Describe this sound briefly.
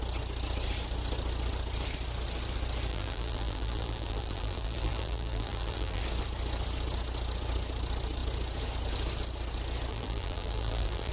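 Vehicle engine running steadily at a low, even speed.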